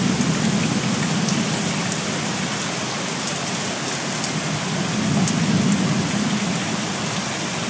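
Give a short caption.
Steady rain falling on a wooden deck and garden plants.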